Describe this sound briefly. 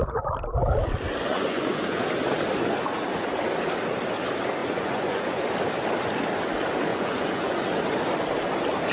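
Steady rush of a small mountain stream over rocks.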